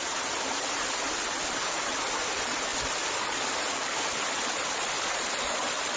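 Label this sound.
waterfall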